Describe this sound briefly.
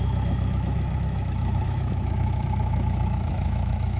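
JCB 3DX backhoe loader's diesel engine working at high revs as the machine drives and scrapes with its front bucket.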